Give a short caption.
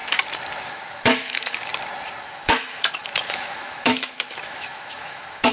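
Axe chopping into a dead ash log.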